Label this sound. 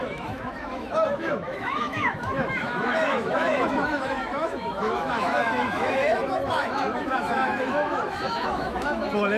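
crowd chatter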